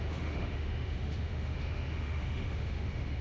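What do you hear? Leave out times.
Side-by-side UTV running steadily as it drives along a rough trail, heard from on board: a low engine rumble with a high whine that slowly drifts in pitch.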